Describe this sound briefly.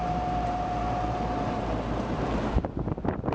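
Amana Distinctions packaged heat pump running with a steady hum and a high whine.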